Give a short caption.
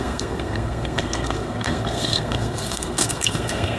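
Glossy chrome trading cards being handled and flipped through by hand: a scatter of small sharp clicks and slides as the stiff cards are moved one behind another.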